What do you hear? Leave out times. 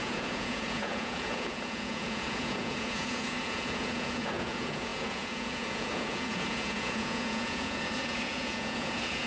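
Abrasive belt grinder running steadily while small metal door-stopper parts are held against the belt and ground. It gives a constant hum and whine, with faint clicks of the parts now and then.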